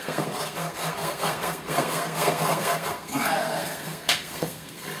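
Hands pressing a field maple's root ball and soil down into a bonsai training pot: irregular scraping and rustling, with a sharp click about four seconds in.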